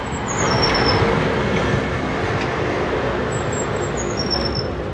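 Steady road and street noise from a moving bicycle, with wind on the microphone. Twice a short, high whistle falls in steps, once near the start and again about two-thirds through.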